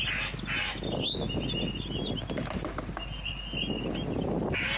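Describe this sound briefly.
Eurasian jay giving several short, harsh calls, a few of them ending in a quick upward sweep, over irregular rustling close to the microphone.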